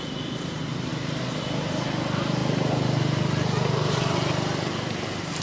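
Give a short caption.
A road vehicle's engine going past close by.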